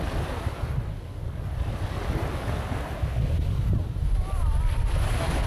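Sea waves washing onto a sandy beach, with wind rumbling on the microphone. The wash swells loudest near the end.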